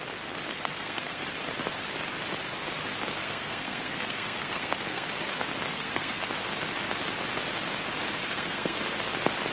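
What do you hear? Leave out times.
Steady hiss of an old film soundtrack that slowly grows louder, with a few faint clicks.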